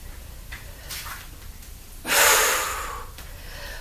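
A woman breathing hard with exertion while holding a plank. Fainter breaths come about a second in, then one loud, rushing breath a little after two seconds in that lasts under a second.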